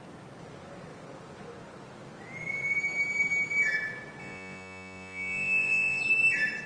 Soundscapes > Urban
flute of Knive Sharpner
The sound of a knife sharpener announcing its service in Mexico City.
Flute, pansflute, street